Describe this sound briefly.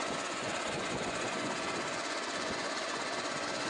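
The small engine of a crawler-type self-propelled pesticide sprayer running steadily as the machine creeps down loading ramps off a cargo bed.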